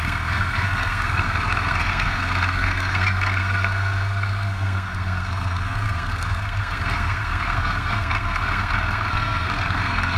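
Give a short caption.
Briggs & Stratton LO206 single-cylinder four-stroke kart engine running hard at racing speed: a steady low drone under a dense hiss, swelling and easing a little over the laps.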